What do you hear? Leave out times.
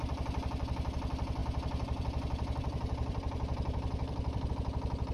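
An engine running steadily with a fast, even pulse.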